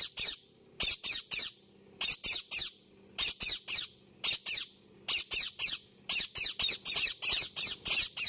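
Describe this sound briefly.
Indian ringneck parakeet giving shrill, high-pitched chirping calls in quick runs of several notes, broken by short pauses.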